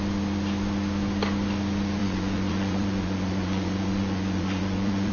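Steady low electrical hum of room tone, with a few faint, soft clicks scattered through it.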